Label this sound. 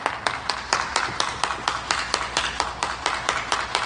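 hand clapping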